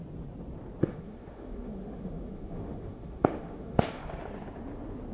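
Three distant shotgun shots from duck hunters, the first alone and the last two about half a second apart, the last one echoing, over a steady rumble of wind.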